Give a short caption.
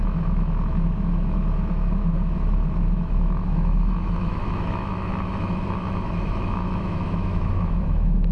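Foxbat light aircraft's engine and propeller running steadily at low power while taxiing.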